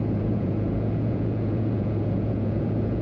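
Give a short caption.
Steady drone of a high-wing light aircraft's engine and propeller heard from inside the cabin, dominated by a strong low hum.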